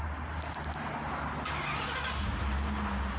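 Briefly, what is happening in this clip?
Ford F-150 pickup started by its key fob's remote start.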